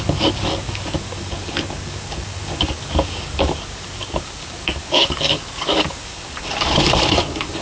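Scattered small clicks, taps and rattles of hands handling a PWK slide carburetor's top cap, slide spring and throttle cable while fitting them together, busier about seven seconds in.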